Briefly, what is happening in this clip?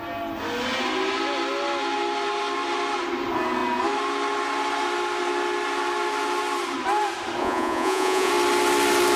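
Southern Pacific 4449, a GS-4 4-8-4 steam locomotive, sounding its steam whistle in three long blasts as it bears down.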